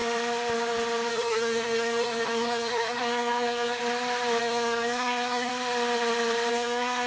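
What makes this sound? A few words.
gas oven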